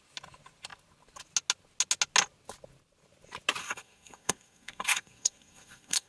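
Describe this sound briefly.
Stones clicking and scraping against one another as they are fitted by hand into a stone-and-mud mortar wall.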